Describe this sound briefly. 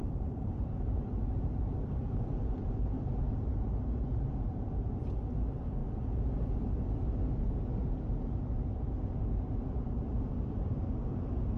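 Steady low rumble of road, tyre and engine noise inside a vehicle cruising at highway speed, heard from within the cabin.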